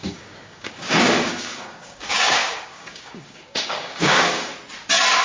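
A series of rough scraping strokes, one about every second and a quarter, each fading quickly.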